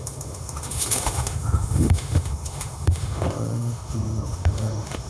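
Domestic high-flyer pigeons cooing, with wing flapping and several sharp claps.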